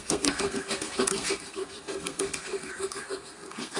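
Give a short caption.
Wire brush scrubbing rapidly back and forth over a wooden surface, scraping away polyurethane finish that comes off in flakes.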